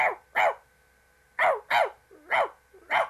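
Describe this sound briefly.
A man imitating a dog with his voice.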